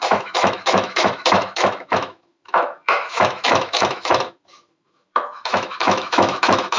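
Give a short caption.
Chef's knife chopping shallots on a wooden cutting board.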